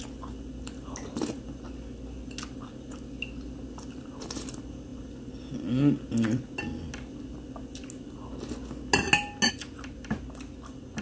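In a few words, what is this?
spoon and bowl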